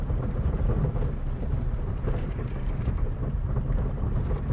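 Steady low rumble of a vehicle driving over a rough, wet dirt track, heard from inside, with scattered rattles and knocks.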